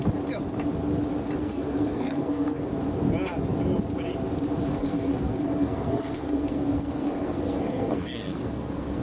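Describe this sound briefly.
Crew hauling a schooner's sail up by hand: scattered clicks and knocks of rope and deck gear over a steady mechanical hum.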